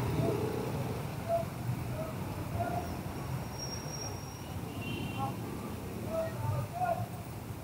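City street ambience: a steady low rumble of traffic with indistinct voices of passers-by.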